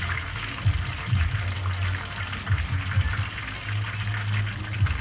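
Pork belly deep-frying in a wok of hot oil: steady sizzling and bubbling, broken by several sharp pops and crackles. A low hum runs underneath.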